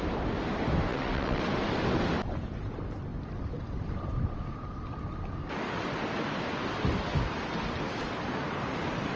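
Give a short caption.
Rushing whitewater of river rapids heard from a kayak, a steady loud roar with wind buffeting the microphone and occasional low thumps.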